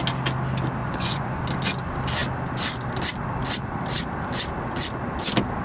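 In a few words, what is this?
ratcheting screwdriver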